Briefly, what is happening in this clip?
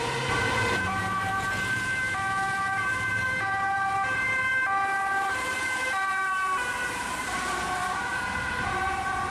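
Dutch fire engine's two-tone siren, alternating between two pitches over loud engine and wet-tyre road noise.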